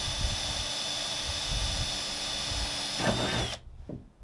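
Cordless drill running steadily as it bores a hole through the aluminum gunwale of a jon boat, a high even whine that cuts off suddenly shortly before the end.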